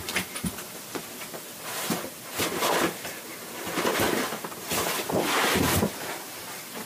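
Soft swishing and rustling of wet paper and water as washed book pages are lifted out of a shallow water bath, in two short runs with a few light clicks before them.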